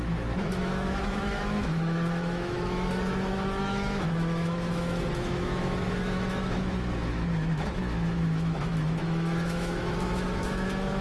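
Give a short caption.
Hyundai i20 R5 rally car's 1.6-litre turbocharged four-cylinder engine heard from inside the cabin at stage pace. The engine revs up over and over, pitch climbing through each gear and dropping back at the shifts and under braking, with scattered sharp clicks and clunks.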